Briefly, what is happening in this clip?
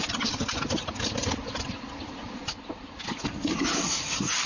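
Handling noise from working on an open desktop PC case.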